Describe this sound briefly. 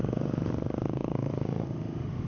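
Small motorcycle engines running as the bikes ride off along a muddy track.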